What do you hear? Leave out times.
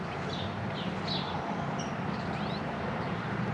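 Small birds chirping repeatedly, short high chirps and quick rising calls, over a steady low hum of outdoor ambience.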